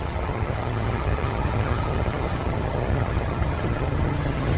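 Steady low rumble of the ferry Isle of Inishmore as it departs under power.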